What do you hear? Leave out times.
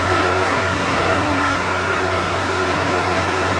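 Vehicle engine running at a steady speed with a constant hum and road noise, heard from inside the vehicle.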